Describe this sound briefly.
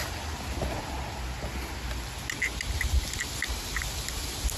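Small clicks and light rattles of diecast toy cars being handled.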